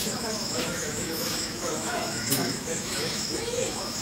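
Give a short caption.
Insects chirping in a steady, finely pulsing high trill, with faint voices murmuring underneath.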